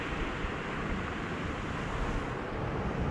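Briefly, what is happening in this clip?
Sea waves breaking against rocks along a beach.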